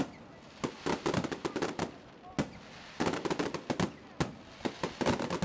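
Aerial fireworks shells bursting overhead: sharp bangs in quick clusters with brief lulls between them.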